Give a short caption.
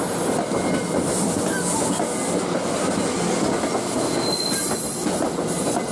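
NJ Transit passenger coaches rolling past at close range, a steady wheel-on-rail rumble broken by many short clacks and several brief high-pitched wheel squeals.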